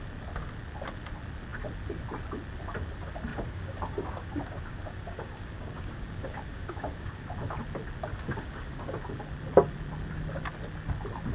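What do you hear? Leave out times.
Small waves lapping against a boat's hull in many small irregular ticks over a low steady rumble.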